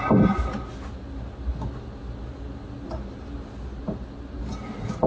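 Metal clicks and knocks from a helping-hands soldering stand being handled and its arms adjusted: a louder knock near the start, a few faint ticks, and another knock near the end.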